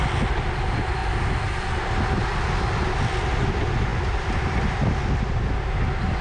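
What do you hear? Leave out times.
Steady wind rush buffeting the microphone of a road bike riding at about 20 to 26 mph in a racing pack, with tyre noise on the asphalt underneath.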